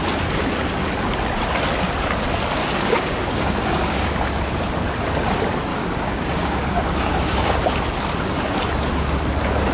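Steady rush of flowing water, with wind buffeting the microphone as a low rumble that grows heavier a few seconds in.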